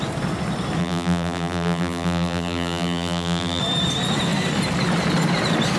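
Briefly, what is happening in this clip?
Steady amusement-park background noise: a low mechanical hum and a faint high whine that slowly dips and rises, under distant voices.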